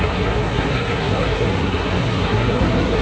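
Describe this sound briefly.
Sumitomo hydraulic excavator's diesel engine running steadily under load as it digs into a pile of rock and soil.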